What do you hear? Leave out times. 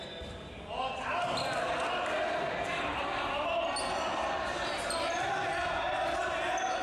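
A basketball bouncing on a wooden court, with people talking and calling out through most of it, all echoing in a large sports hall.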